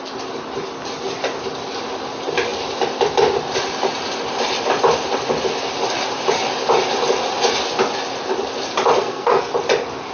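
A spoon scraping and knocking against a metal saucepan as frying onions are stirred, in irregular clinks throughout.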